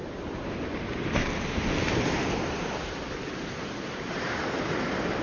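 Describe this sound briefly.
Ocean surf.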